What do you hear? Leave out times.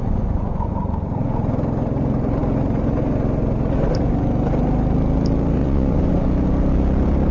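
Honda 390 single-cylinder four-stroke kart engine at racing speed, heard onboard, its pitch falling and climbing again several times with the throttle through the lap.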